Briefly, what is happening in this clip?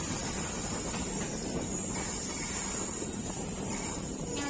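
Running noise of a passenger train heard from an open coach door: wheels clattering over the rails and a steady rush of air, with a WDP4B diesel locomotive hauling a train on the next track.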